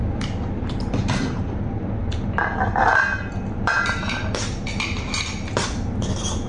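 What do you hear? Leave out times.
Metal spoon and fork clinking and scraping against a metal tray while food is scooped up, many short irregular clicks.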